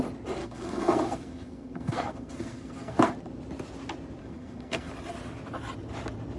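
A cardboard gift box handled in the hands: its ribbon slides off, the box shifts and its hinged lid is lifted open, giving soft scratchy rustles and scrapes. A sharper knock about three seconds in and a light click near five seconds.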